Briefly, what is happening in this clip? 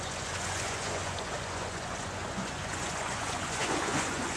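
Sea water washing against the boulders of a rock jetty: a steady wash with a few brief louder surges.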